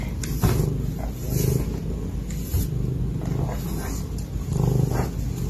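Domestic tabby cat purring close to the microphone, a low rumble that swells and fades every second or two, with a few faint clicks.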